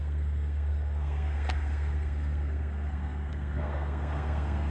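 A steady low engine hum under outdoor background noise, with one brief sharp squeak or click a little under two seconds in.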